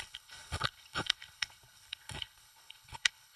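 Irregular clicks and knocks of a laptop being handled and its keys pressed, about a dozen, with the loudest knock near the end.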